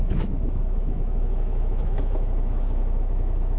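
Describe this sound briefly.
Tanker truck's diesel engine idling steadily.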